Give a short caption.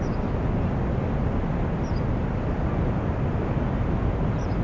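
Steady low rumbling noise, even in level throughout.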